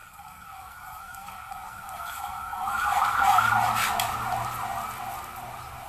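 Emergency vehicle siren passing by: a fast up-and-down yelp that swells to its loudest about halfway through and then fades away. A single sharp click near the end.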